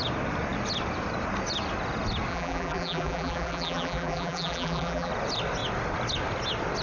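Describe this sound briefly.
Small birds chirping.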